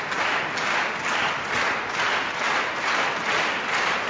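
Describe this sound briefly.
Theatre audience applauding.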